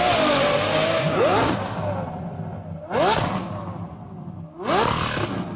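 V12 engine exhaust revving: the note climbs and holds high, then three sharp throttle blips rise quickly and fall away between them.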